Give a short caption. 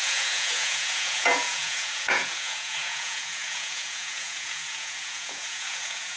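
Chopped tomato and onion-garlic masala sizzling in hot oil in a metal frying pan while being stirred with a slotted metal spoon.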